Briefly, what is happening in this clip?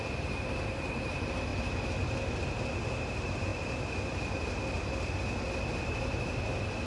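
English Electric Class 20 diesel locomotive idling at a standstill: the steady low rumble of its eight-cylinder engine under a constant high turbocharger whistle.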